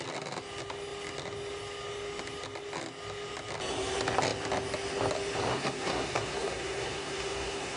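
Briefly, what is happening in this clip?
Electric hand mixer running steadily, its twin wire beaters creaming butter in a bowl and clicking against the bowl's sides.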